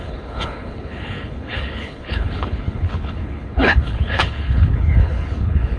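A man breathing hard and laboured, worn out near the end of 100 burpees in a weight vest: repeated gasps and forceful exhales, with the two strongest close together about four seconds in.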